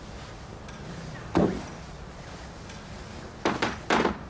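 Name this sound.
door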